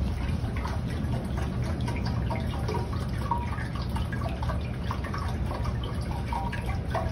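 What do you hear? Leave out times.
Water from a red ceramic urn fountain trickling and splashing in many small plinks, over a steady low rumble of wind on the microphone.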